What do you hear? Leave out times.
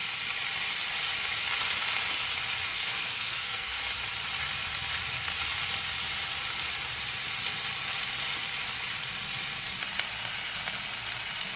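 A kitchen knife cutting raw beef on a wooden cutting board.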